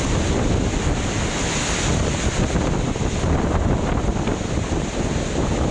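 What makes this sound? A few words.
wind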